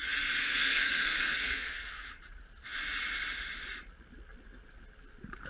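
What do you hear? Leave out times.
A scuba diver breathing through a regulator underwater.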